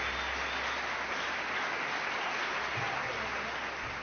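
Concert audience applauding steadily, the clapping beginning to fade out near the end.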